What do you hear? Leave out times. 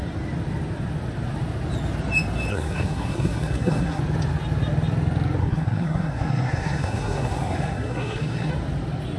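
Street traffic running steadily, with vehicle horns tooting now and then and people's voices in the street.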